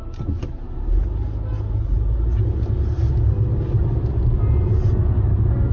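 Low rumble of a car on the move, heard inside the cabin, swelling about a second in, with a few clicks just before it.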